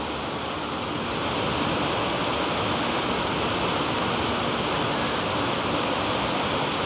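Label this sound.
wave machine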